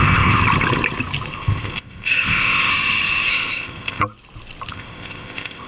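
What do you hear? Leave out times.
Scuba diver breathing through a regulator underwater.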